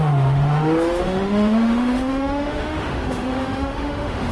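Motorcycle engine at high revs. Its pitch falls for the first half-second or so, then climbs steadily as the bike accelerates, dipping briefly twice as it shifts up.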